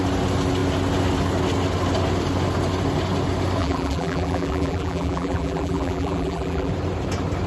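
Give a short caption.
A vibrating groundnut-cleaning machine running steadily, its shaking screens rattling as groundnut pods pour through, over the steady running of a tractor engine.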